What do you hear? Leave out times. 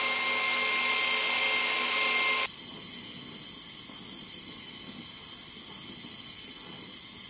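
A belt grinder runs with a steady whine while a small steel part is ground against the belt.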